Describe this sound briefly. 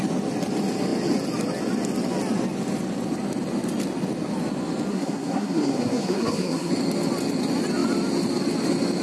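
Steady cabin noise of a jet airliner in its climb: the engines and rushing air make an even low rush that never lets up.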